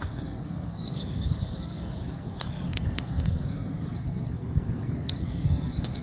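Outdoor ambience: a small bird chirps in quick high trills for about a second midway, over a steady low rumble, with a few sharp ticks scattered through.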